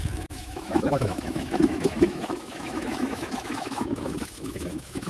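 Water from a solar pool heater's garden-hose outlet pouring steadily in a thin stream into a plastic bucket.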